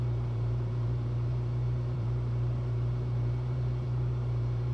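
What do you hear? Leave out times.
Steady low hum of running shop machinery, a constant drone that does not change.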